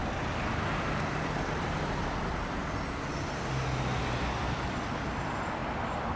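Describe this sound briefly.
Diesel engine of a fire engine running steadily with passing road traffic, a continuous low rumble under a noisy haze.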